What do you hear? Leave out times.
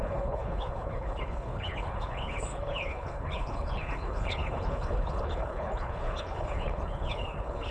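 Small songbirds chirping in quick runs of short, high notes, coming in clusters on and off, over a steady low outdoor rumble.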